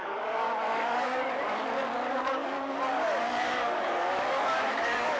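Several autocross buggy engines racing together on dirt, revving hard, their pitches rising and falling as they accelerate and back off through a corner.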